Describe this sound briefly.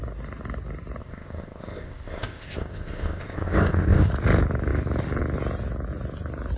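Domestic kitten purring steadily while its head is stroked.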